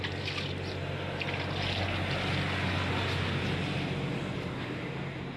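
Water splashing and sloshing as a chicken carcass is worked by hand in a plastic drum of water, over a steady low hum that fades near the end.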